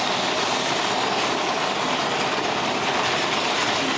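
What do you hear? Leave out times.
Big Thunder Mountain Railroad mine-train roller coaster running along its track, heard from a seat in the moving train: a loud, steady noise of wheels on rails.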